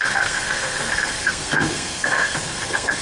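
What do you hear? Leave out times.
Fishing reel cranked in short, irregular spurts as a topwater lure is worked back: a faint ticking and whirring with scattered small clicks.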